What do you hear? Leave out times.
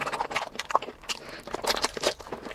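Close-miked ASMR eating sounds: fingers squishing rice into wet curry and mouth-open chewing, making a dense, irregular run of small wet clicks, smacks and crackles.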